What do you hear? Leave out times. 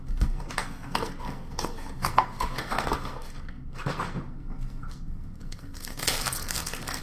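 Upper Deck hockey card pack wrappers being torn open and crumpled by hand.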